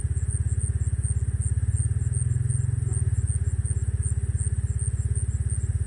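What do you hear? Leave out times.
A low, steady rumble, with a high insect trill pulsing evenly over it.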